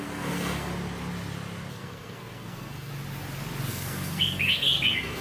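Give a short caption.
Red-whiskered bulbul singing three short phrases of quick, falling whistled notes.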